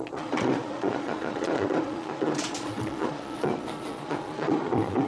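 Talgo train carriage in motion, heard from inside: irregular knocks and clunks, several a second at times, over a steady hum.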